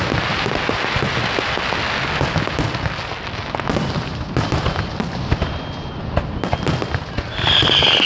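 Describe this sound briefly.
Fireworks display: rapid bangs and crackling throughout.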